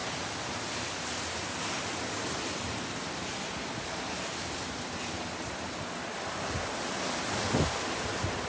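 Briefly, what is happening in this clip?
PDQ ProTouch Tandem automatic car wash running its cycle: a steady hiss of water spraying onto the car and the bay.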